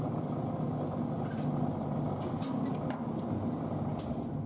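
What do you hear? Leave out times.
Metal spatula scraping and tapping on a chilled steel cold-plate pan as frozen cream is chopped and scooped.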